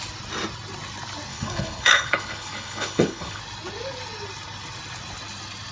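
Pork bone soup boiling in a stainless steel pot, with a sharp metallic clink a little over one and a half seconds in and a softer knock about a second later.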